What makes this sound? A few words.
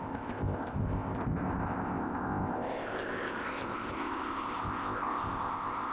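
road traffic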